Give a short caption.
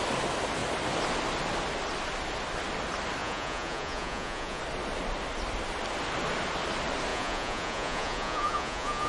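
Ocean surf washing onto a beach.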